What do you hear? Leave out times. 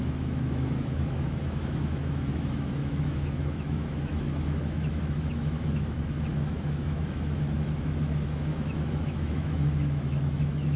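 Bass boat's outboard motor running under way, a steady drone with a rush of wind and water.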